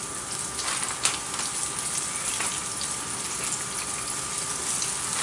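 Floured chicken strips sizzling in hot oil in a frying pan as they are laid in, a steady faint hiss with scattered sharp pops.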